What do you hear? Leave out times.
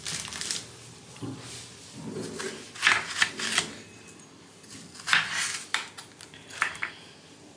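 Kitchen knife cutting through juicy watermelon wedges on a wooden chopping board: crunches of the blade through the flesh and rind and taps against the board, in several short spells.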